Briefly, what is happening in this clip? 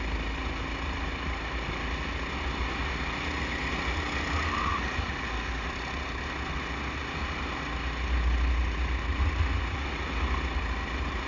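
Go-kart engine running steadily as the Sodi kart laps the track, heard from on board, under a heavy low rumble of wind on the open kart.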